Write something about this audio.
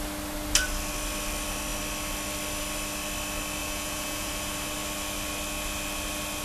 Neon Light buzz - cleaned
A self recorded neon light (has the on and off switch sounds included too).
recorded/mixed/created by
Patrick-Raul Babinsky
Do not forget to credit :)